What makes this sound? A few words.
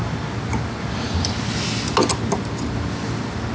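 tool handling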